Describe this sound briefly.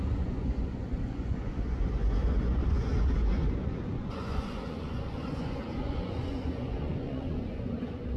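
Road traffic, with motorcycles and cars passing.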